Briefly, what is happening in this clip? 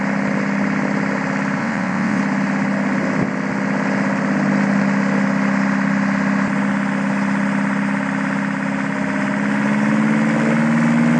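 DeltaHawk DH-180 four-cylinder two-stroke diesel in a Cirrus SR20, running on the ground with the propeller turning.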